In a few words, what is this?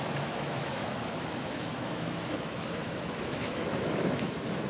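wind noise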